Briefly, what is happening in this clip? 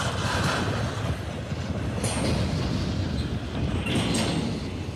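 Cars of an intermodal freight train rolling past.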